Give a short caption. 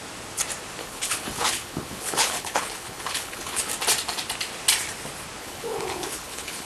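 Kittens scrambling over a cardboard box wall, their claws scratching and scrabbling on the cardboard in quick, irregular scratches.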